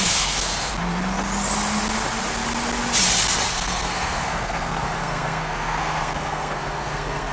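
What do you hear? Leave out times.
Ford Falcon XR6 Turbo's turbocharged 4.0-litre inline-six heard from inside the cabin, pulling hard under boost.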